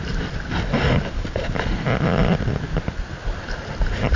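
Wind buffeting the microphone over water, with scattered short splashes and knocks as a hooked fish is drawn in to the surface.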